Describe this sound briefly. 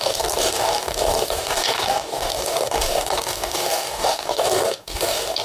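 Fingers raking and shuffling through a pile of dried runner beans on a hard surface.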